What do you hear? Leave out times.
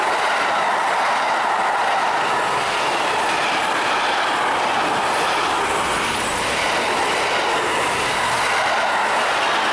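Container wagons of a long freight train rolling past close by: a steady, loud running noise of steel wheels on the rails.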